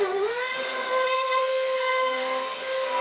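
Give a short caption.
Electric random orbital sander running on a pine board, its dust port hosed to a shop vacuum.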